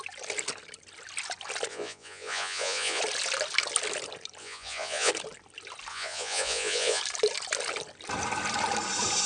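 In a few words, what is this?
water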